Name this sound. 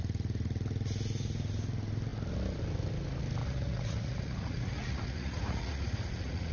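bus engine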